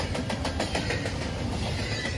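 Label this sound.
freight train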